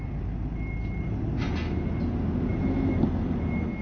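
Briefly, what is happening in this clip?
Hidromek HMK 102S backhoe loader's diesel engine working as the machine moves and pushes fill dirt.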